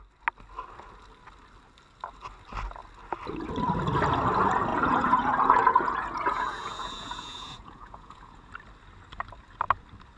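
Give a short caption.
Scuba diver breathing through a regulator underwater: three breaths, each a short hiss of inhalation and a long bubbling exhalation, with scattered sharp clicks between them.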